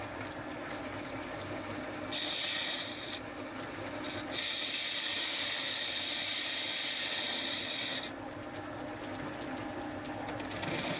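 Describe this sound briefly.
Small metal lathe running with a cutting tool taking a skim cut across the face of a cast model-engine wheel.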